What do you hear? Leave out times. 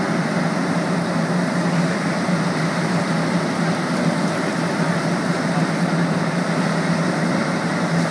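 A vehicle engine running steadily at a constant speed, a continuous low hum under a wide hiss.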